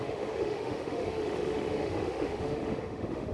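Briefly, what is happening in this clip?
Passenger train coach running at speed through a tunnel, heard at the open coach door: a steady, loud rumble of wheels on rail with a strong hum.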